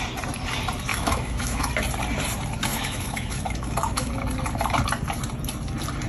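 Pit bull eating raw meat from a stainless steel bowl: wet chewing and smacking with irregular clicks and knocks against the bowl.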